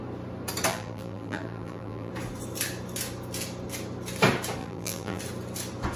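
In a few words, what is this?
pepper grinder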